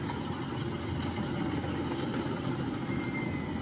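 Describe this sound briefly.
Kubota crawler combine harvester working through rice, its diesel engine and threshing machinery making a steady mechanical hum that grows slowly louder as it comes closer.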